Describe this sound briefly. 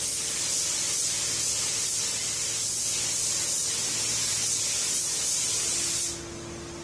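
Compressed-air gravity-feed spray gun hissing steadily as it sprays a top coat of paint.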